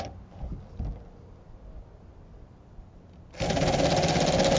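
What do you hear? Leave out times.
Cordless drill with a step drill bit enlarging a half-inch pilot hole to 9/16 inch in the van's sheet-metal roof.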